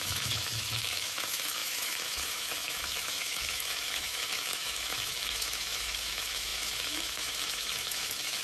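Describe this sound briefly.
Potato fritters with salami and cheese sizzling steadily in clarified butter in a frying pan, with small scattered crackles.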